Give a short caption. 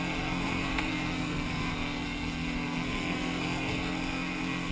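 Quad ATV engine running as it rides a gravel trail, its pitch dropping and rising several times with throttle and gear changes.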